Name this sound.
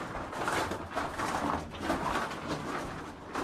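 footsteps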